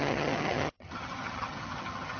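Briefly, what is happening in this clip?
Yanmar AW82GV rice combine harvester running steadily while cutting and threshing rice, its engine and machinery making a loud, continuous mechanical noise.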